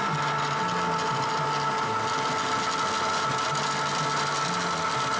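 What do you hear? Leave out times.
Vertical milling machine with an end mill cutting metal, a steady machining whine of several held tones over a rough, grinding cutting noise.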